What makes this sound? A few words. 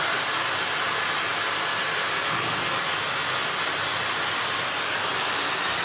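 hair dryer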